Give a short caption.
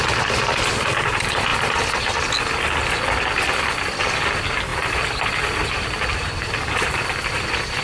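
Small stroller's wheels rattling and clattering over a rough concrete lane. The rattle starts abruptly and slowly fades as it rolls away.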